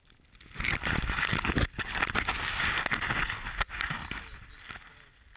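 Snowboard riding through deep powder snow: a loud rushing hiss of snow and wind on the microphone starts about half a second in and fades out near the end, broken by a few sharp knocks.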